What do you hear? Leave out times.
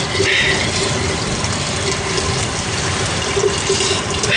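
Liquid poured from a vessel through a metal strainer into a pot, trickling and splashing.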